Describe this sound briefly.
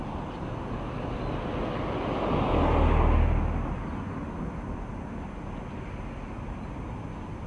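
Steady road and wind noise on the microphone while moving along a street.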